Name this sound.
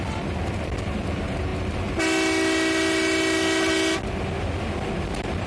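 bus horn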